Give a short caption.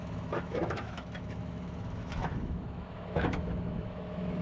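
Tractor engine idling steadily, with a few sharp metallic knocks and clinks over it.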